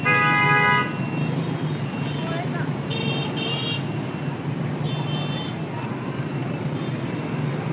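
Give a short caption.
Dense motorbike traffic: the steady hum of many small engines, with horns tooting again and again.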